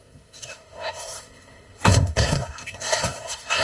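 A sharp plastic click about halfway through, followed by light scraping and clicking as a hollow plastic RC truck cab is handled and picked at by hand. The first half is nearly silent.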